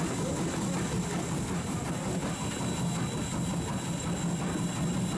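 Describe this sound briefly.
Norfolk and Western #475, a 4-8-0 steam locomotive, running at speed: a loud, steady rush of the engine and its wheels on the rails, heard close up from beside the cab.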